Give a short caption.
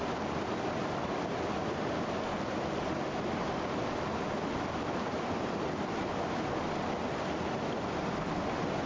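Mountain valley stream running, a steady, even rush of water with no breaks.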